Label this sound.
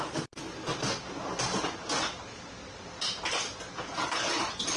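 hand tools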